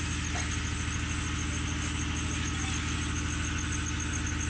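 A small engine running steadily, an even low hum with a rapid regular pulse.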